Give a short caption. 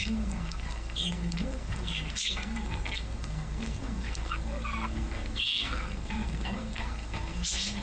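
Pomeranian puppies, just under four weeks old, eating wet food from a bowl: soft wet chewing and lapping.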